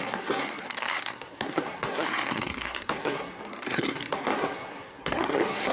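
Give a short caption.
Aerial fireworks shells bursting one after another: loud, sharp bangs at an irregular pace over a continuous hiss.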